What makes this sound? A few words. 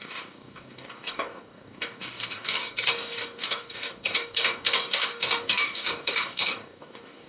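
ratchet wrench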